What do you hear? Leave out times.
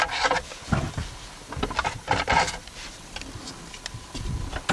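Scattered clicks, knocks and rustles of things being handled inside a parked truck's cab, a few sharper knocks standing out now and then.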